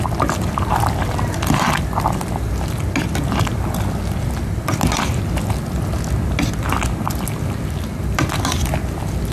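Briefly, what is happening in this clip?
A pan of afritada stew simmering steadily, with a cooking utensil stirring through it and clinking against the pan now and then, including a few short scraping bursts.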